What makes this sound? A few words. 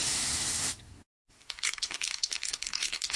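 spray can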